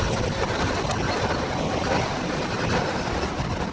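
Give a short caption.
Steady wind rushing over the microphone while riding a golf cart at speed, with the cart's running and road noise underneath.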